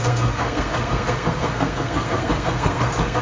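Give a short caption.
A steady low hum, with a few faint light ticks from a spice shaker being shaken.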